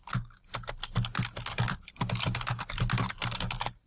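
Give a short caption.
Typing on a computer keyboard.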